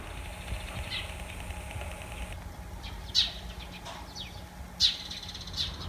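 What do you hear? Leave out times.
Small birds chirping in short, scattered calls.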